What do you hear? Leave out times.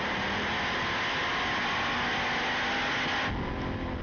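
Dirt-track stock car's engine heard from inside the cockpit, running hard.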